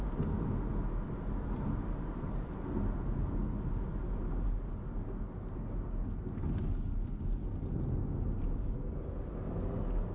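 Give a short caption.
Driving sound of a 2024 Škoda Kamiq with the 1.0 TSI three-cylinder turbo petrol engine, heard from inside the cabin: steady road and tyre noise under the engine.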